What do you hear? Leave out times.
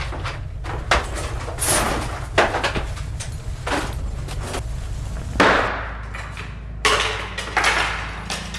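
Irregular clatter of hard objects being handled and knocked about, about a dozen sharp bangs and knocks, some ringing briefly, over a steady low hum.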